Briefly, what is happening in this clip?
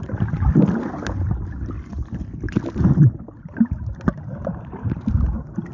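Muffled, irregular water sounds picked up by a microphone underwater: gurgling and sloshing as the camera is moved through the water, with scattered sharp knocks.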